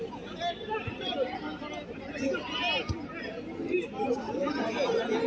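Crowd of football spectators chattering and calling out, many voices overlapping, with a couple of short dull knocks.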